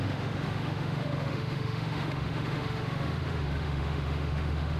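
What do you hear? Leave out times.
Mitsubishi Fuso 220PS truck's diesel engine running on the road as it hauls an excavator, with steady road and wind noise.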